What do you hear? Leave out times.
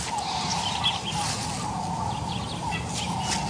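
Bush ambience: a steady mid-pitched drone with short bird chirps and scattered small clicks and rustles.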